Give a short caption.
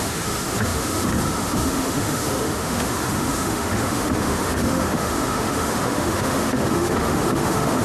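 Narrow-gauge train running slowly, a steady rumble with irregular clicks of the wheels over rail joints.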